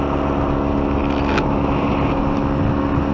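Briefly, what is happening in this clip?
Paramotor engine and propeller running steadily in flight, holding one constant pitch throughout.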